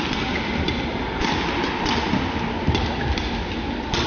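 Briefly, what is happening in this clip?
Indoor badminton arena sound: a steady din of spectators' voices with irregular sharp knocks of racket-on-shuttlecock strikes and players' footwork.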